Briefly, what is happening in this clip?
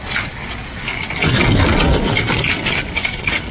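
Small trike's frame and wheels rattling and rumbling as it moves over bumpy grass.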